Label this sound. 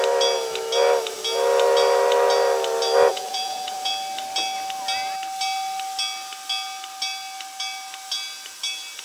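steam locomotive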